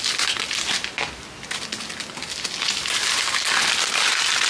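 Packaging crinkling and rustling as a small item is handled and unwrapped, with scattered sharp crackles. It grows louder and denser about three-quarters of the way through.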